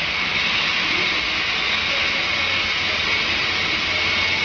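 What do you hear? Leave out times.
Model freight trains rolling along the layout's track: a steady rushing whir of many small wheels on rail, unchanging in level.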